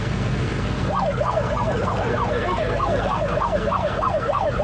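A yelping siren, its pitch sweeping up and down about three times a second, starts about a second in and cuts off near the end. Under it a boat's engine runs steadily.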